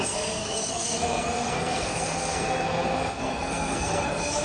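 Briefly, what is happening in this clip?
Washington Metro Red Line train pulling out of the underground station and gathering speed. Its motors give a rising whine, with a thin high squeal over the steady rumble of the cars.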